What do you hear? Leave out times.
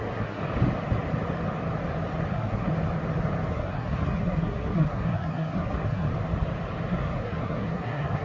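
Steady low drone of a large RoRo cargo ship's engines as the vessel passes.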